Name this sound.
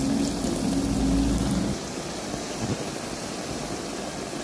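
frying food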